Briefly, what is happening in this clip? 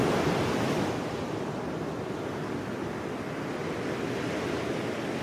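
Ocean surf.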